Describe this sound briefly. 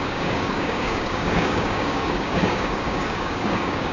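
Aoimori Railway 701 series electric train running at speed, heard from inside the car: a steady rumble of wheels on the rails with frequent short clicks and a faint hum.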